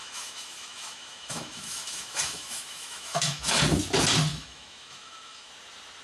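A cat scrambling out of a cardboard box: a few soft scuffs of cardboard, then a loud rustling clatter of several knocks about three and a half seconds in as the box tips over onto its side.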